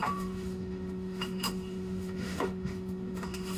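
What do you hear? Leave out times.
Glassware and a ceramic bowl clinking on a stone kitchen countertop: about five sharp, separate clinks, a couple of them ringing briefly like glass, over a steady low hum.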